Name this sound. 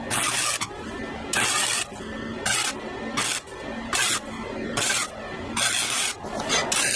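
welder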